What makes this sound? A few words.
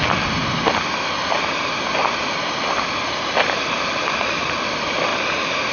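footsteps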